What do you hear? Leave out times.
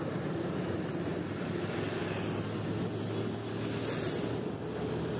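A small motorcycle's engine running steadily while riding through city traffic, mixed with the noise of nearby cars, motorcycles and a jeepney.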